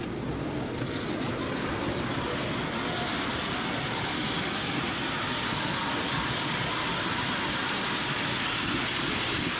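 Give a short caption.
Miniature railway train running, a steady, dense rumble with fast rattling throughout.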